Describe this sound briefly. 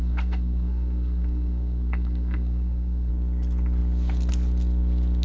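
Oracle cards being shuffled by hand.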